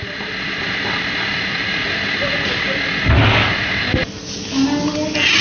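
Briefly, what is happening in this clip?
Battery-powered toy Percy engine whirring along blue plastic track, its motor noise coming and going as it runs around the layout.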